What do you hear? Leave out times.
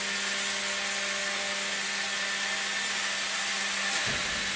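FIMAKSAN Fİ.120/HDG vertical band saw cutting through a squared log fed by the carriage, over the steady hum of the saw's drive.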